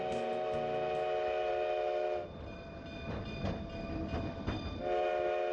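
Steam locomotive chime whistle sounding a chord of several tones, in two long blasts: the first breaks off about two and a half seconds in, and the second starts about five seconds in. Between the blasts is a rougher, noisier stretch with scattered knocks.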